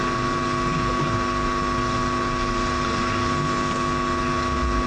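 A steady background hum with several fixed tones, the strongest one high and clear, over a low rumble; a brief click right at the start.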